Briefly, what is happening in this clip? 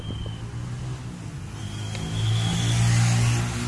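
Road traffic of motorcycles and trucks.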